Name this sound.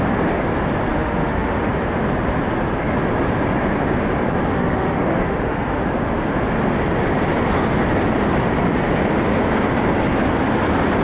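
aircraft wind noise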